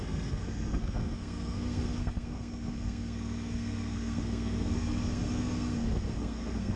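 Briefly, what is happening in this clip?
Snowmobile engine running steadily while the sled travels along the trail.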